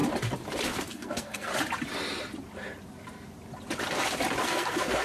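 Icy water sloshing and splashing in a portable ice-bath tub as a man steps in and lowers himself into it. Short breathy vocal sounds from him come through at the start, and the water is busiest about three and a half seconds in.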